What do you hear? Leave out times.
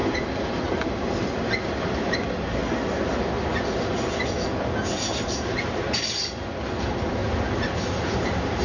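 Freight cars of a manifest train rolling past at close range: a steady, loud rumble of steel wheels on rail, with clicking over the rail joints.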